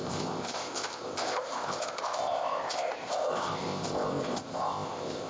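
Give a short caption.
Foosball play on a Bonzini table: sharp, irregular knocks and clacks of the ball against the plastic players, the table walls and the rods, over a steady murmur of indistinct voices in a hall.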